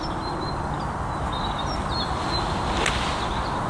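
A golf club striking the ball on a full shot from the fairway: one sharp crack about three seconds in, against quiet open-air background.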